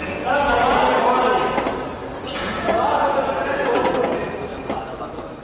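Voices calling out across a reverberant sports hall during an indoor football match, over a steady background din, with the thud of the ball. A sharp thump comes near the end.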